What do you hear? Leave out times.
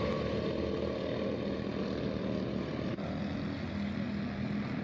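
Several quarter midget race cars' small single-cylinder engines running at racing speed around a small oval, making a steady layered engine drone.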